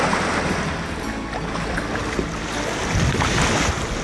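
Small waves washing in the shallows, with wind rumbling on the microphone.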